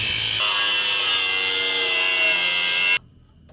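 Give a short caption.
Makita angle grinder cutting into rusted sheet steel, in several short stretches that start and stop abruptly.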